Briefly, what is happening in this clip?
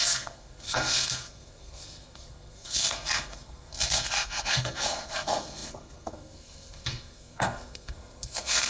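Ceramic kitchen knife slicing bell peppers on a wooden cutting board: an irregular run of crisp cuts, with a few sharper knocks of the blade on the board.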